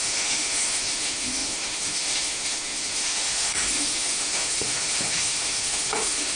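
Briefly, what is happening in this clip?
Batter-coated chicken pieces deep-frying in hot oil in a steel kadai: a steady sizzle.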